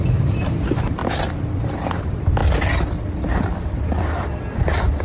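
Mason's trowel scraping and knocking wet cement mix against a wooden mould frame: irregular short scrapes and taps about once every half second to second, over a steady low rumble.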